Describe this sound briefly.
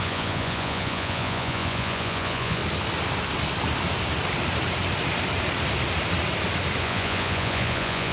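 Creek water rushing over rocks in shallow riffles and small cascades, a steady, even rush.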